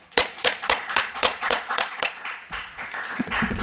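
One person clapping her hands alone near a lectern microphone: about eight quick, even claps, nearly four a second, stopping a little over two seconds in, followed by softer noise.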